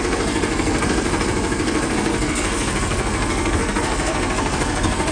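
An engine idling steadily, with an even low throb.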